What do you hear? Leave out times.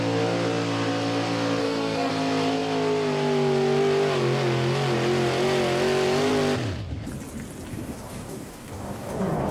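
Small-block V8 of a 4x4 pulling truck running hard under load, its pitch wavering and sagging as it pulls.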